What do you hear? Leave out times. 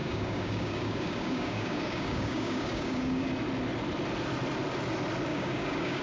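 Boeing 747-400's jet engines running during engine start.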